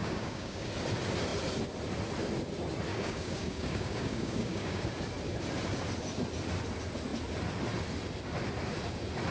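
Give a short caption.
Train rolling past as a steady, rushing noise of rail cars on the track, with wind buffeting the microphone.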